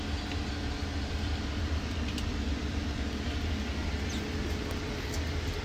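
Steady engine and road rumble heard from inside the cabin of a moving passenger minibus, with a few faint clicks or rattles.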